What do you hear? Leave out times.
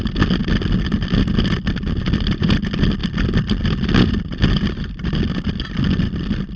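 Wind buffeting and the rumble of riding over a bumpy dirt trail, picked up by a handlebar-mounted action camera, with frequent knocks and rattles from the bumps.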